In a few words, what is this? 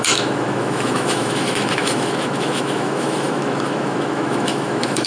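plastic clips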